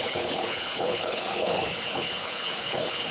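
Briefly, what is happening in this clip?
Electric hand mixer running steadily with a constant motor whine, its beaters whipping egg yolks and sugar in a glass measuring cup.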